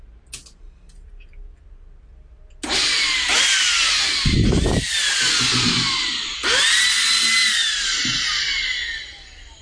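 Makita CL100D 12 V cordless vacuum's motor run twice with its dust cup removed, each run a loud whirring whine. The first starts suddenly and falls in pitch; the second spins up sharply, holds briefly, then winds down as the trigger is released. It sounds strong for a vacuum.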